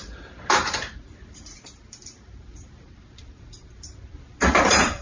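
Metal cutlery clinking as pieces are dropped into a kitchen cutlery drawer: a short clatter at the start, another about half a second in, a few light clicks, and the loudest clatter near the end.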